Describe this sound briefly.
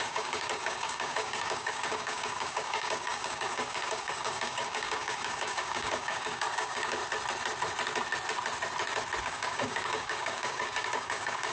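Hasler Bern RT9 railway tachograph running, its mechanism giving a rapid, even mechanical ticking.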